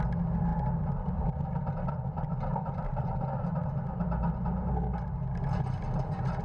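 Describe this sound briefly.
1950 Dodge pickup race truck's engine running steadily at racing speed on track, loud throughout.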